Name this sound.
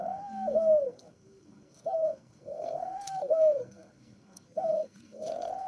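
dove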